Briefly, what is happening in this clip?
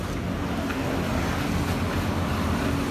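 Small gasoline engine running at a steady speed.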